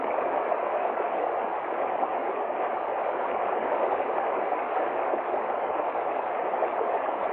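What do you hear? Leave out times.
Small rocky stream rushing and splashing over stones in a small cascade, a steady, even flow of water.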